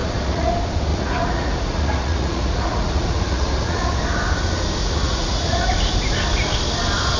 Under the railroad tracks, The train runs through, traffic sound, Dog and bird sounds, Cicada cry
Zoom h2n MS+XY
Taoyuan City, Taiwan, 4 August 2017, ~15:00